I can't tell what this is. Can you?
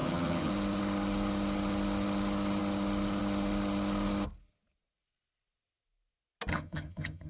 dishwasher start stop short
The short sound of a dishwasher, starting, pumping water in the machine and stoping.
Recorded with the Sound Devices MixPre-6 recorder and the Oktava MK-012 microphone.